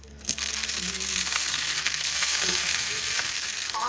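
Food frying in hot oil in a pan: a steady, loud sizzling hiss with fine crackle that starts about half a second in.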